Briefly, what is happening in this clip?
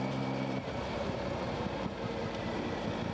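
Triumph Tiger 800XC's three-cylinder engine running on the road, with wind rushing over the microphone.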